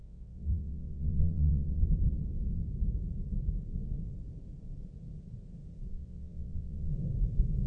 emajõe-suursoo, tartumaa, estonia - thunder and cranes
cranes passing over the bog as a thunderstorm approaches at a small cabin in southeast estonia